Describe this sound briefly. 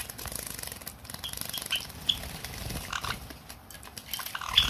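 Java sparrows bathing in shallow dishes of water: splashing and fluttering wings in quick bursts, with a few short chirps.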